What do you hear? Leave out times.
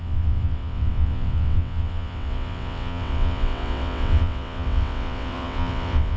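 Fire engine running at idle, a steady engine hum with irregular low rumbling underneath.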